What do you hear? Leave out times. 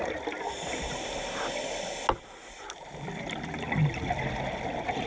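Scuba regulator breathing underwater.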